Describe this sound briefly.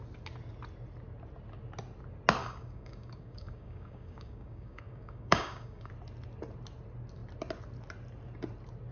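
A wolfdog crunching a hard stick-shaped dog treat between its teeth.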